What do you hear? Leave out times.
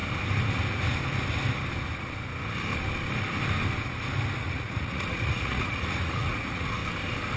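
Yamaha WR450F dirt bike's 450 cc single-cylinder four-stroke engine running under way on a rough dirt track, with wind noise on the microphone.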